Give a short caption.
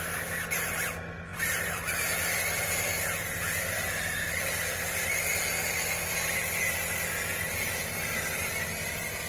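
Electric motors and gearing of a radio-controlled construction model whining as it is driven, the pitch rising and falling with the throttle, over a steady low hum.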